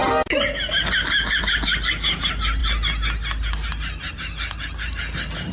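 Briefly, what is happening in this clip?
High-pitched giggling laughter in quick, rhythmic pulses that fades out gradually.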